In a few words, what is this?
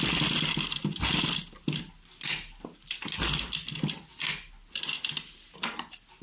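sewing machine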